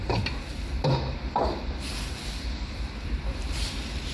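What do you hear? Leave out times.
Handling of a beacon light's plastic lens cover: light clicks as it comes off.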